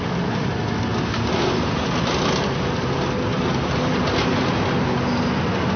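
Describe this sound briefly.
A city bus in motion, heard from inside the cabin: steady engine and road noise, with the engine's pitch shifting a little.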